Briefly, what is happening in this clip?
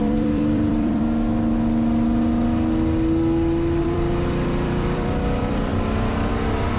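Worked Jaguar V12 race engine in a TWR-tribute XJS, heard from inside the cabin at full racing speed.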